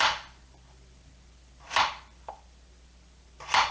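Kitchen knife chopping through slices of peeled winter squash onto a plastic cutting board: three sharp chops a little under two seconds apart.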